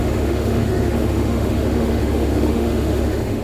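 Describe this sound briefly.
Scania G tractor unit's diesel engine idling steadily, heard from inside the cab as a low rumble.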